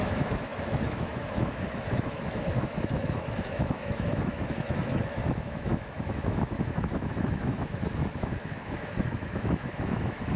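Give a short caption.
Wind buffeting the microphone of a camera on a track bike moving at about 33 mph, a loud, choppy rush with strong low rumbling.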